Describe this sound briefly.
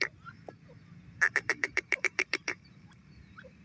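Grey francolin calling.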